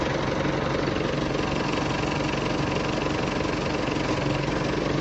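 Steady low mechanical hum of an engine running in the background, with an even hiss over it.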